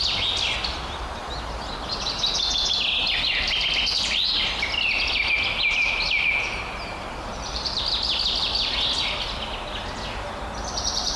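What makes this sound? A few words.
bird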